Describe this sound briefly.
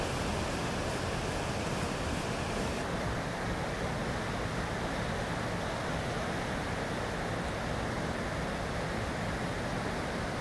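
River Feale running fast and churning around bridge piers: a steady rush of turbulent water.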